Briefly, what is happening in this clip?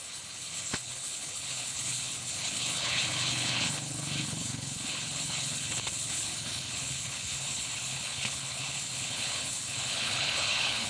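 Oxy-acetylene gas-welding torch flame hissing steadily while brass filler rod is melted onto a steel shaft.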